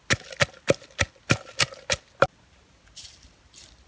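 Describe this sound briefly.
Wooden pestle pounding garlic cloves and red chillies in a wooden mortar.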